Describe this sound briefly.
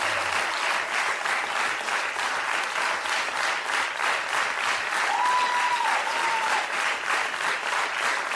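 Studio audience applauding steadily, the clapping falling into a regular pulse.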